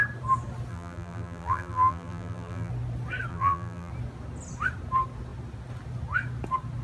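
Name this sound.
whistle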